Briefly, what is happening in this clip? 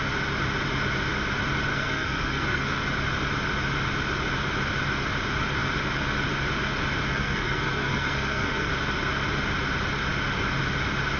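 Steady drone of a helicopter in flight, heard from inside the cockpit: an even hiss with a constant hum under it, unchanging throughout.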